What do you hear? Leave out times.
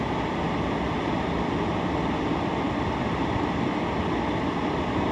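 Steady rushing noise inside the cabin of a car sitting stopped in traffic at a red light.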